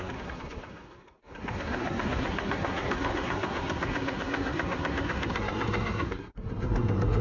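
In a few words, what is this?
auto-rickshaw engine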